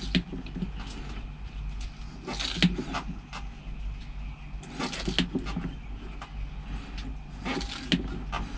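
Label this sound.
oil pump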